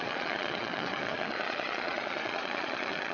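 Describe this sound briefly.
Truck-mounted rotary snow blower at work: the truck's engine and the spinning blower run together in a steady drone. Its pitch sags and recovers a few times.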